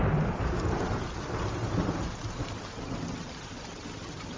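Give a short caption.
Thunderstorm.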